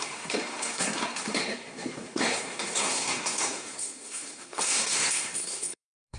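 Metal pet gate rattling and clinking as a dog works it open and pushes through, with a louder clatter about four and a half seconds in.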